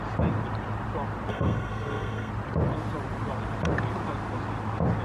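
Dragon boat drum beaten in single strokes about once every 1.2 seconds, five beats in all, keeping time for the paddlers' stroke.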